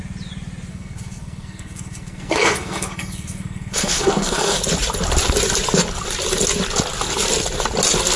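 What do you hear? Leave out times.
Hands swishing chopped radish and brinjal through water in a metal pot.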